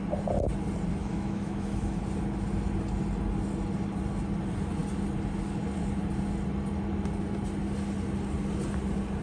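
Steady low hum on one pitch, with a single sharp knock about half a second in.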